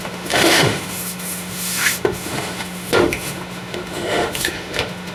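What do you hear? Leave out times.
Plywood parts of a stitching pony knocking, clicking and rubbing together as the jaws and threaded clamp are fitted and worked by hand, over a steady low hum.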